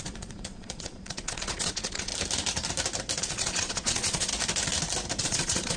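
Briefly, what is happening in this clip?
Dense run of tiny crackling clicks as turmeric is added over salt-packed fish.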